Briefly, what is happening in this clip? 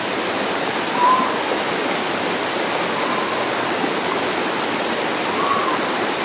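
Steady rush of a mountain creek pouring into a pool, with a few short, faint high-pitched sounds scattered over it.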